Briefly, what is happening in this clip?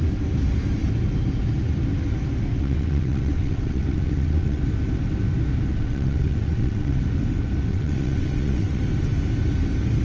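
Steady cabin noise inside a Boeing 767-300ER during its descent: a low rumble of jet engines and rushing air, with a faint steady whine above it.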